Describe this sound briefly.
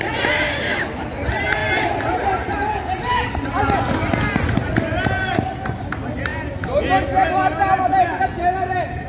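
Several men's voices calling out and chattering in the open.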